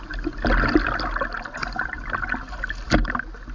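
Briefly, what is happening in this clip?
Seawater sloshing and gurgling against a GoPro's waterproof housing at the surface.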